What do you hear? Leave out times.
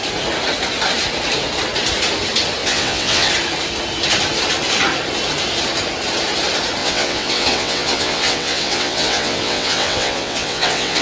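Heavy rain and hail pelting a wet road: a dense, steady hiss of downpour with many sharp ticks of hailstones striking.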